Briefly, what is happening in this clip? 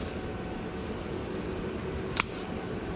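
Gloved hands handling and closing a sub sandwich over a steady background hum, with a few sharp knocks.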